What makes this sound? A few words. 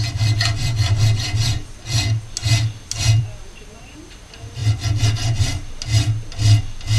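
file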